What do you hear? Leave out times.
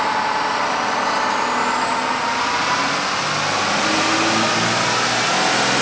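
Compound-turbocharged Cummins diesel in a Dodge Ram 2500 Mega Cab making a pull on a chassis dyno.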